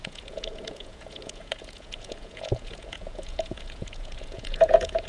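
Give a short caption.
Underwater ambience picked up through a GoPro's waterproof housing: a steady crackle of fine clicks, with three louder gurgling, pouring-water bursts.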